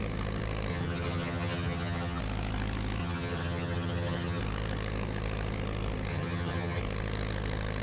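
Farm tractor's freshly rebuilt engine running steadily as the tractor drives along at an even speed, a strong, unchanging low hum.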